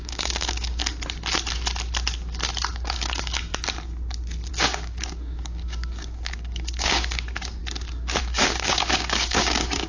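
Plastic cello wrapper of a trading-card pack crinkling and being torn open, a steady run of crackles that grows loudest near the end.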